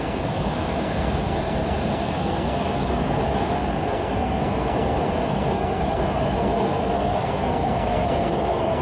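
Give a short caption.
W7 series Shinkansen trainset departing, its running noise growing steadily louder as it picks up speed.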